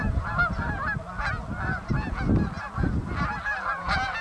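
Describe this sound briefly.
A large flock of Canada geese honking, with many calls overlapping steadily, over a low uneven rumble.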